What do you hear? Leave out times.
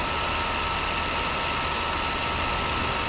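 Steady background hiss with two faint, steady high whining tones running through it; nothing else happens.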